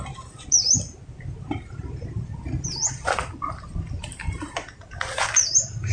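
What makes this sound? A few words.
bird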